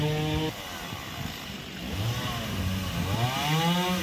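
Chainsaw running at a steady pitch, then revving up and down twice as it cuts through a fallen tree.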